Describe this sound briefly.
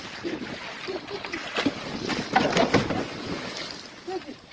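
Wind buffeting the microphone over water sloshing and splashing against a small open boat's hull.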